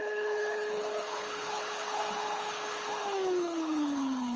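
Angle grinder's universal motor running at full speed with a steady whine, then switched off about three seconds in and winding down with a falling pitch. It is a test run showing the previously rewound armature still works fine.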